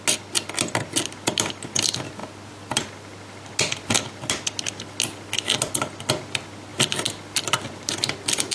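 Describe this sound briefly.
A lock pick and tension tool working the levers inside a seven-lever brass Krishna padlock: a string of small, irregular metallic clicks and scrapes, with a few louder ticks among them.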